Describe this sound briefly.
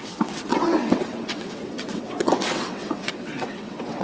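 Tennis rally on a clay court.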